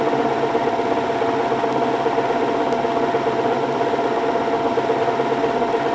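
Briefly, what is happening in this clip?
Märklin H0 model trains running around the layout.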